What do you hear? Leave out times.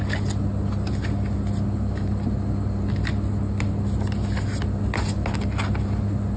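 Paper and packaging handling: rustles, light taps and clicks as a printed booklet's pages are flipped and a paper sleeve and coiled cable are moved about.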